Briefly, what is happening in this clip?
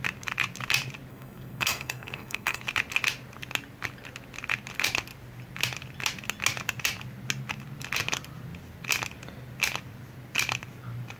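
Plastic Pyraminx puzzle being turned by hand.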